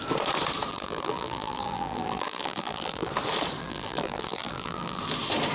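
Hands tossing oiled, spiced potato and sweet-potato slices in a disposable aluminium foil pan: an irregular run of foil crinkles and wet slaps of the slices, busiest about two and a half seconds in. A faint, slowly wavering tone runs underneath.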